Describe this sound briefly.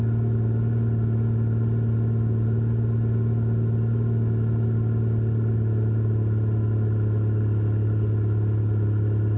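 Cat 627 scraper's diesel engine running steadily, heard from inside the cab.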